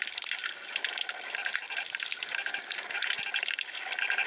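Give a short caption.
Underwater sound picked up by a camera held below the surface.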